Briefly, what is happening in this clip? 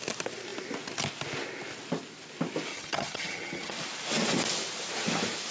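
Footsteps going down a flight of indoor stairs, heard as scattered sharp knocks and clicks.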